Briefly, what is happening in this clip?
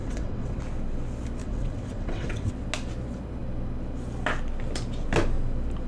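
Gloved hands handling trading cards and a foil pack wrapper on a table mat: faint rustling.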